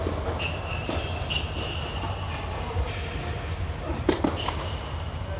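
Tennis racket striking the ball twice: an overhead smash right at the start and a serve about four seconds in, over a steady low hum.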